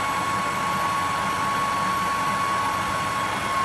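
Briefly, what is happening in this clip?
Hair dryer running flat out as an overload of about 10.5 A through a Schneider miniature circuit breaker: a steady rush of air with a thin whine.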